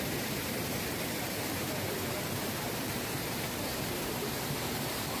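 Steady rush of running water from a mountain stream and waterfall: an even, unbroken hiss.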